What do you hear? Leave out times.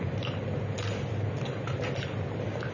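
Fingers picking and tearing at a grated-cheese-topped chocolate brownie on a plastic wrapper: scattered sharp crinkles and clicks from the wrap and crumbs. A steady low hum lies under them.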